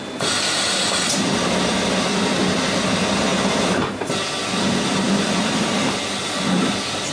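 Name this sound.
serger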